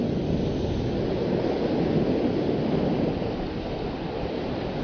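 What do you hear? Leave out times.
Rough surf washing against a rock shelf, mixed with wind buffeting the microphone: a steady, low rumbling wash that swells and eases gently.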